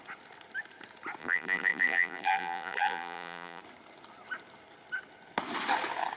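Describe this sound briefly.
Podenco hunting hounds yelping and giving short barks in scattered bursts.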